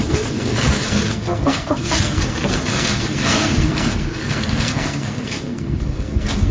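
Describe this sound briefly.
Hens clucking softly now and then while scratching through dry leaves and plant litter, with frequent short rustles.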